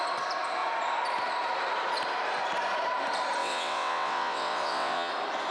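Basketball game in a gym: a ball bouncing and short high sneaker squeaks over a steady din of many voices.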